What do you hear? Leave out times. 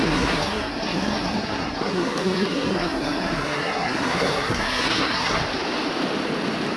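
Whitewater rapids rushing and churning around a kayak, with the splash of paddle strokes and wind buffeting the microphone.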